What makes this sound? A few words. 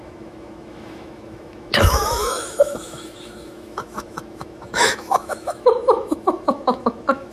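laughter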